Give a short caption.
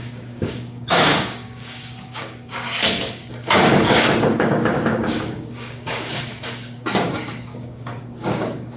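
Pieces of 1/8-inch steel plate knocked, slid and scraped on a metal welding table over a steady low hum.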